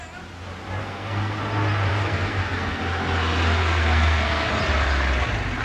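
A car approaching: low engine rumble and tyre noise that grow louder from about half a second in, then ease off near the end.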